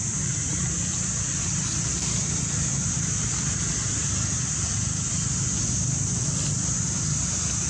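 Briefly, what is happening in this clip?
Steady outdoor background: a constant high-pitched buzz over a low rumble, with no monkey calls heard.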